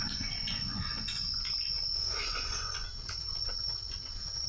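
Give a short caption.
Insects trilling with one steady high-pitched tone, over soft eating sounds: fingers mixing rice and curry in a metal bowl, and chewing.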